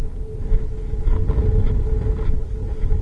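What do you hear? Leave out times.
Strong wind buffeting the microphone in an uneven low rumble, with a faint steady hum and a few light ticks.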